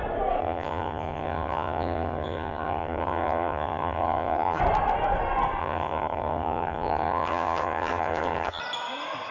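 Basketball game in a gym: many spectators' voices with a basketball bouncing on the wooden court and sharp knocks from play. About eight and a half seconds in, the sound cuts abruptly to a quieter gym.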